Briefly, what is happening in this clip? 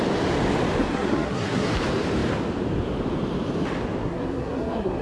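Ocean surf breaking and washing up the beach in a steady rush, with wind buffeting the microphone.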